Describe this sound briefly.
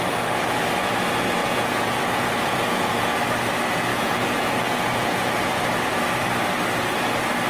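Industrial compressor running steadily: a constant mechanical hum made of several steady tones over a rushing noise, with no change in level.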